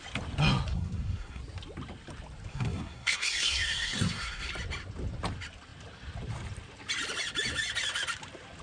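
Heavy spinning reel whirring in two bursts, about three and six and a half seconds in, as line is cranked in against a heavy fish. Underneath, wind and water wash around the boat with a few dull knocks.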